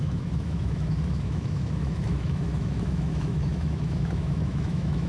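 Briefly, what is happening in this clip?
A procession of heavy touring motorcycles riding past one after another: a steady, deep engine rumble.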